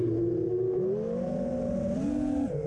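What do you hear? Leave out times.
FPV quadcopter's brushless motors and propellers whining, the pitch climbing and falling with the throttle.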